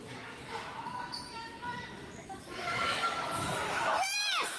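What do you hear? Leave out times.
Indoor volleyball play in a reverberant gym: several short squeaks of sneakers on the court floor and sharp knocks of the ball being hit, with voices in the hall.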